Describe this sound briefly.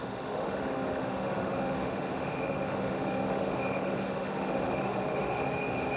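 Milling machine running.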